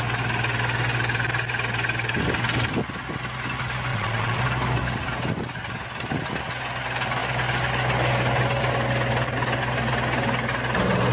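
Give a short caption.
Diesel engines of heavy forestry tractors running under load as they drive through deep mud, a steady low engine drone.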